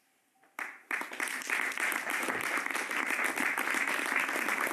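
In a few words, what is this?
audience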